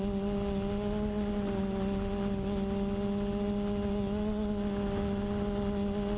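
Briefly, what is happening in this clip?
Quadcopter's DJI 920KV brushless motors and propellers humming steadily, heard close from the onboard camera.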